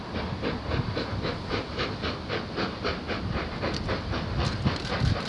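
Steam locomotive approaching under steam, its exhaust beating in a rapid, even rhythm of about five chuffs a second, with a low thump near the end.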